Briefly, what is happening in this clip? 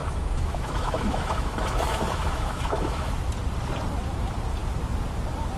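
Steady low wind rumble on the microphone, with scattered light clicks and rustles as a landed fish and fishing tackle are handled close by.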